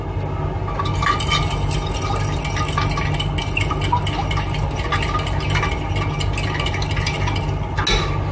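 A fork stirring an egg-and-milk mixture in a glass dish, with light, irregular clinks and taps against the glass. One sharper clink comes about eight seconds in.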